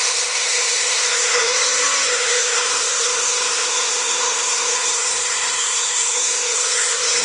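Dremel rotary tool running at steady high speed with a buffing wheel, a continuous high-pitched whine, as white polishing rouge is loaded onto the spinning wheel and the wheel is worked across a metal side plate. The pitch sags slightly for a moment about five seconds in, then comes back up.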